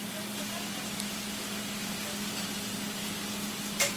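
Steady mechanical hum of running commercial kitchen equipment, with one low droning tone, and a single sharp knock about four seconds in.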